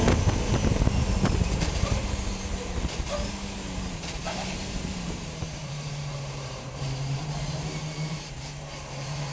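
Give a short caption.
VW Funcup race car engine heard from inside the car.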